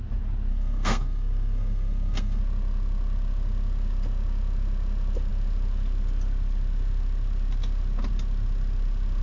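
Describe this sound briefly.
Toyota Land Cruiser 70's 1HZ straight-six diesel running as the truck drives on a dirt and gravel forest road, over a steady low rumble of tyres on the track, with occasional sharp ticks from stones.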